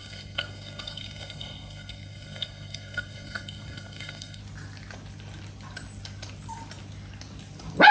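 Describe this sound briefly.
Cats chewing faintly on a raw chunk of meat.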